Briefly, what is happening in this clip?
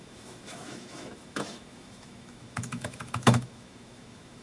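Computer keyboard keys typed in short bursts with pauses between them while a login name and password are entered.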